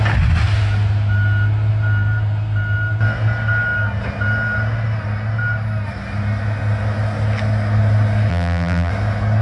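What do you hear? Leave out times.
Tigercat 855E feller buncher's diesel engine running steadily, with its alarm sounding long runs of evenly spaced high beeps.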